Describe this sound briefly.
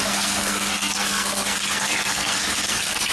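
Dirty koi pond water pouring from a hose into a plastic bucket, a steady gushing splash as the pond is drained for cleaning.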